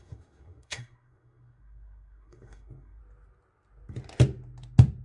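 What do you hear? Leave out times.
A desk stapler clacking down several times as it staples a paper header card onto a clear plastic bag, the loudest strikes coming as close pairs of sharp clicks. Softer handling noises come between the strikes.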